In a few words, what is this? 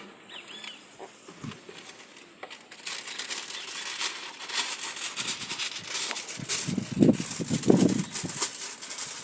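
aluminium foil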